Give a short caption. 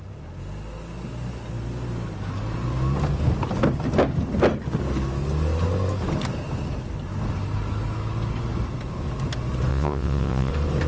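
Fiat Panda 4x4 engine running hard off-road, heard from inside the cabin, with knocks and rattles as the car crashes over the rough, muddy track.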